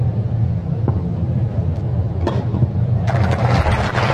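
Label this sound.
tennis rally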